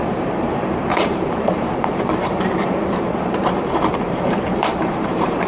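Cardboard retail box being handled and opened, giving a few sharp clicks and taps: the loudest about a second in, several small ones just after, and another strong one near the end, over a steady background noise.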